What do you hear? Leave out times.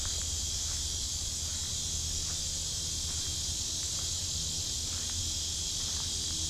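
Steady high-pitched insect chorus buzzing without a break.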